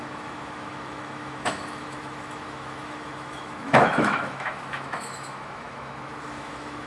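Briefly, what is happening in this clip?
Heavy engine running steadily from the crane truck.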